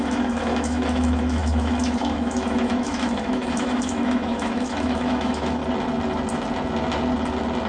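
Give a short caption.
Water draining out of the opened drain vent of a countertop reverse-osmosis water purifier.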